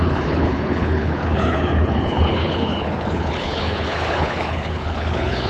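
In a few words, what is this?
cat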